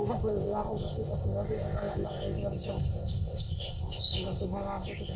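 Insects trilling in one steady, high-pitched, unbroken tone.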